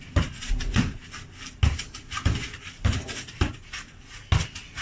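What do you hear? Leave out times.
Football passed back and forth with the inside of the foot.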